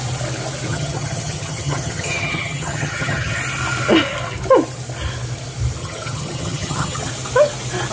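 Bathroom sink tap running steadily into the basin while a face is washed. A few short squeaky sounds cut through it around the middle and again near the end.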